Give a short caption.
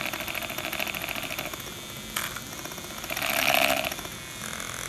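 Rechargeable handheld milk frother whirring steadily as its wire whisk spins in a small glass, whipping dalgona coffee (instant coffee, sugar and water) toward a creamy foam. Louder swishes and rattles against the glass come and go several times.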